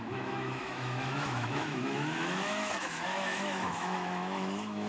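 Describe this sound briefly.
Race-prepared hatchback's engine revving hard through a cone slalom, its pitch rising and falling repeatedly as the driver works the throttle.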